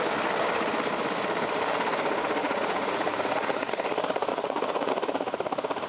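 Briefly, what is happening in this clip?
Helicopter running steadily, its rotor and engine noise loud and continuous throughout.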